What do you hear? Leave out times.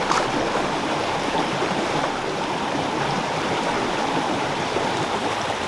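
Fast rainforest stream rushing over rocks in a steady, loud wash of water noise.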